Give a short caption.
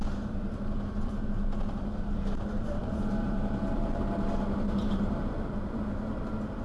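Mercedes-Benz Citaro city bus's rear-mounted engine idling steadily while the bus stands at a stop, a loud constant hum.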